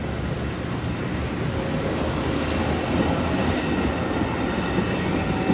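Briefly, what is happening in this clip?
Metra bilevel commuter coaches rolling past close by with a steady rumble and quick wheel clacks over the rail joints.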